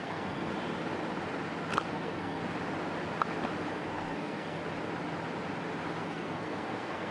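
Steady, even hiss of background noise, with two brief clicks about one and a half and three seconds in.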